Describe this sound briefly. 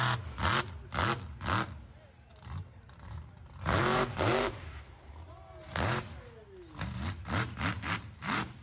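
Lifted mud truck's engine revving hard in rapid, repeated surges as it runs the freestyle track, with spectators' voices mixed in.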